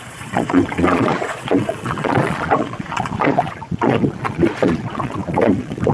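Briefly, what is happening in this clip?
Water slapping and lapping irregularly against the hull of a small boat, with some wind on the microphone.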